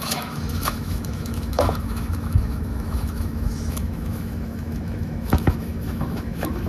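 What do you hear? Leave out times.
Soft rustling, like paper or bedding being handled, broken by a few sharp clicks and taps, over a steady low hum.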